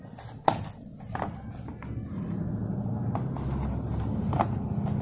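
A cardboard sweet box being handled and its lid put back on: a sharp click about half a second in, then a few light taps and ticks, another near the end, over a low rumble in the background.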